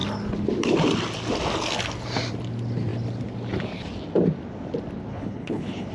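Wind on the microphone and water noise as a magnet-fishing magnet is tossed out from a small boat on its rope. There are a couple of sharp knocks in the first second and a single thump past the middle.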